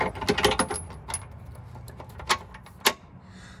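A long steel bolt being pushed up through a Jeep skid plate and a hole drilled through the frame, metal against metal: a run of light clinks and scrapes in the first second or so, then two sharper clicks near the end.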